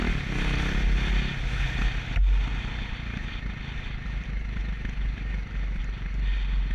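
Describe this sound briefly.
Enduro dirt bike engine running under load, its pitch rising and falling as the throttle opens and closes, over a steady low wind rumble on the on-board microphone.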